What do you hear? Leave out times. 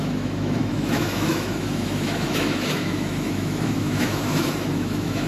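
Automatic pouch-packaging line running, with weigher hoppers and a bucket conveyor.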